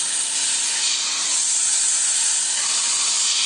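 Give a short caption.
Plasma cutting torch hissing steadily as it burns holes in a steel bar.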